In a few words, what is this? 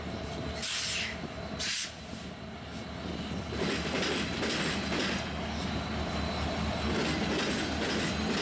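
freight train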